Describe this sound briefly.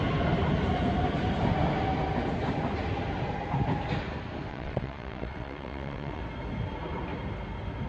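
SMRT C151C electric metro train accelerating away from the platform: its traction motors whine, rising steadily in pitch, over the rumble of the wheels on the rails. As it recedes it grows quieter, with a few sharp clacks from the wheels over the track.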